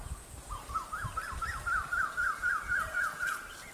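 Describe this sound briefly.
Rufous woodpecker calling.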